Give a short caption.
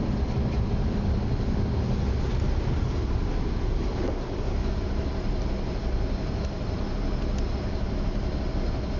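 Interior sound of a NABI 40-SFW transit bus heard from the rear seats: its Caterpillar C13 inline-six diesel engine runs steadily under a low hum.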